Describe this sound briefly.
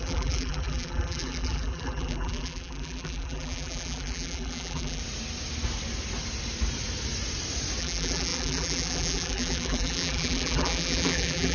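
BR Standard Class 4 4-6-0 steam locomotive No. 75069 hissing steam over a low rumble as it moves slowly past.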